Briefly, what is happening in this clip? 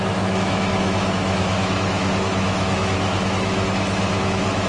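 Tractor engine running steadily under load while pulling a trailed mower-conditioner through alfalfa.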